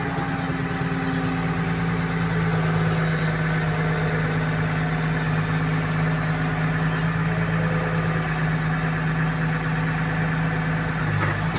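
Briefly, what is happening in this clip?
Hitachi excavator's diesel engine running steadily.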